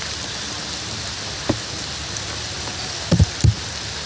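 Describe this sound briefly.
Steady rain hiss with large drops landing close by at irregular intervals, each a sharp tap or knock, a few clustered together now and then.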